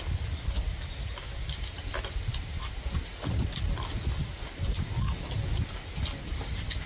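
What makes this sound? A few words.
wind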